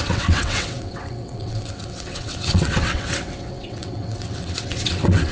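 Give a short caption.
A kitchen knife slicing through a rolled kimbap and knocking down onto a wooden cutting board.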